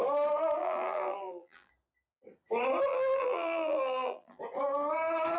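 A goat bleating loudly: three long calls of more than a second each, the second and third close together.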